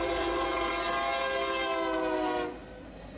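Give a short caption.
Freight train at a grade crossing. The diesel locomotive's air horn sounds.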